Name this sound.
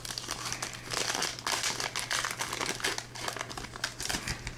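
card pack wrapper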